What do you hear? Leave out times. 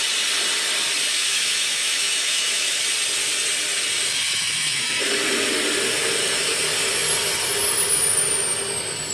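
EXAIR vortex tube running on compressed air at about 100 psi: a loud, steady rushing hiss with a very high whistle.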